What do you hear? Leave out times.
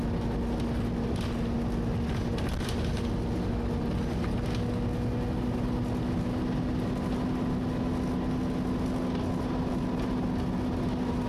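Engine cooling fan of a Volvo B7TL double-decker bus whining steadily over the bus's low running and road rumble, heard from the lower deck.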